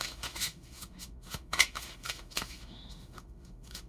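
A deck of oracle cards being shuffled by hand: a run of irregular crisp clicks and snaps as the cards slap together, the loudest a little under two seconds in.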